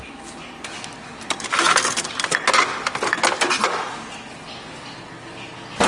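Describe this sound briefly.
Household handling noise: jars and food containers being taken out of a refrigerator and knocked against shelves.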